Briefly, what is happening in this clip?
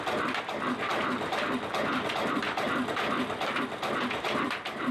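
Old Ruston Hornsby-type single-cylinder diesel engine running steadily with a regular rhythmic beat, driving a chakki flour mill.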